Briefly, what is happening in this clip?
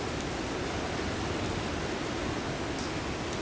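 Steady rushing wind outdoors.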